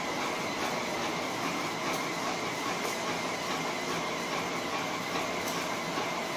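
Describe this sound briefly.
Graco airless paint sprayer spraying paint onto a wall: a loud, steady hiss with a faint whine running through it, without a break.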